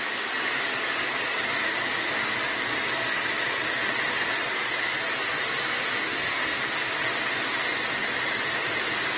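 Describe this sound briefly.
Coshare Essence Ring hair dryer running steadily: a continuous rush of blown air with a steady high whine from its motor.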